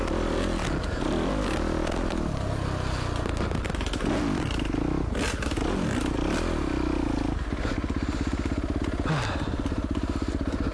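Yamaha YZ250F dirt bike's 250 cc four-stroke single engine revving up and down with the throttle while riding a trail, then holding a steady, low, even chug from about seven and a half seconds in. Scattered knocks and clatter from the bike on the rough ground.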